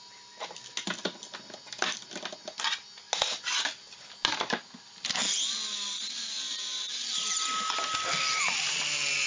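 Sharp clicks and knocks as a metal straightedge, clamp and board are handled on a sliding miter saw's table. About five seconds in, a power tool starts abruptly and runs on with a steady whine and hiss: the miter saw's motor spinning up for a cut.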